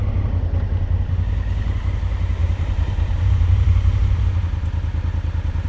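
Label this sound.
motorcycle engine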